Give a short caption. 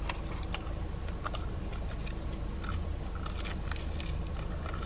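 Close-up biting and chewing of crispy breaded fried food, with scattered small crunches, over a steady low hum inside a car.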